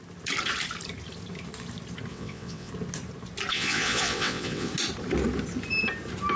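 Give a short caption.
Water splashing in a tub as a person washes herself by hand.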